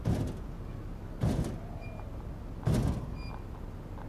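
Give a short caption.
Slow footsteps.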